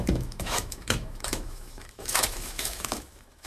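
Cardboard hobby box handled and opened, and a foil trading-card pack wrapper crinkling and tearing: a run of irregular quick rustles and rips.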